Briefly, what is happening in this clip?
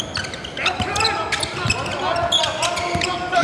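Basketball dribbling and bouncing on a gym's hardwood floor during live play, mixed with continual shouting and chatter from players and spectators.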